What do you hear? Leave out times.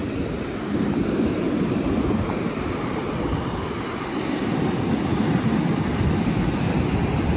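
Ocean surf washing on a beach, a steady rushing noise that swells and eases.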